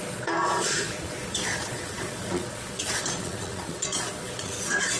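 Metal spatula clanking and scraping against a metal cooking pot while stirring a thick curry, about five knocks, the loudest about half a second in with a brief metallic ring.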